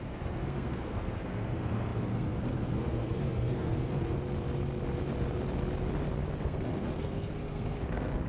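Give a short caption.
Open-wheel modified dirt race car's V8 engine heard from inside the cockpit under racing load.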